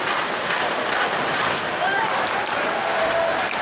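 Ice hockey arena sound during live play: steady crowd murmur with short sharp clacks and scrapes of sticks, puck and skates on the ice.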